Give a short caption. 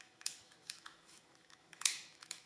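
Small plastic toy pieces handled in a child's fingers: a scattering of light, irregular clicks and taps.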